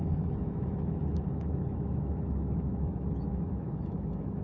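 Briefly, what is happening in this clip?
Cabin noise of an Airbus A319 rolling out on the runway after landing: a loud steady roar of the engines and wheels with a faint whine above it, slowly getting quieter as the airliner slows.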